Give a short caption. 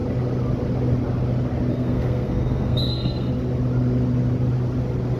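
SRT Red Line electric train standing at the platform, its onboard equipment giving a steady low humming drone.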